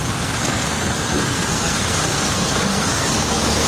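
Street traffic: motor vehicle engines running close by, a steady low rumble.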